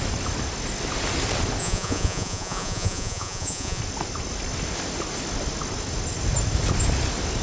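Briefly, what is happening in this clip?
Insects trilling steadily in a high, even drone, with scattered sharp clicks and brushing of footsteps through tall grass and bamboo.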